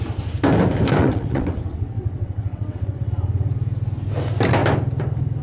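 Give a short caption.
Plastic toy soldier figure and toy guns being handled, under a steady low rumble.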